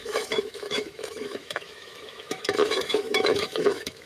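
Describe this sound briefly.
A spoon stirring and scraping a frying masala of onion, potato and spices in a metal pot, with repeated clicks against the pot over steady sizzling.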